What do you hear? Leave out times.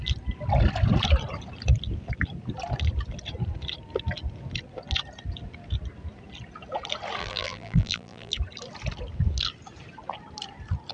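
Close chewing of crispy breaded, deep-fried balut: wet, squishy mouth sounds with many short crackles from the crust, going on in irregular bouts.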